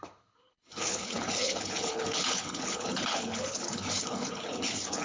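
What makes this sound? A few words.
frying pan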